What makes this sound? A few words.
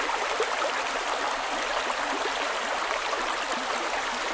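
creek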